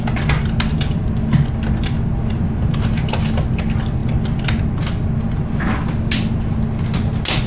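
Typing on a computer keyboard: irregular light key clicks, with one sharper, louder click near the end, over a steady low hum.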